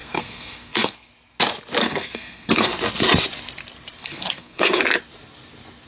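Makeup items being handled: a string of knocks, clicks and rattles, with a sharp crack about a second in and the loudest knock near the middle. The sound cuts out completely for a moment just before two seconds.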